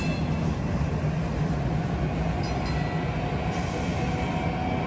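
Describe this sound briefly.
Kinki Sharyo light rail train running slowly past on street track: a steady low running hum with scattered light clicks.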